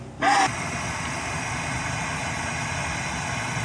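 A woman's single sharp gasping sob about half a second in, followed by a steady, even hiss that cuts off abruptly at the end.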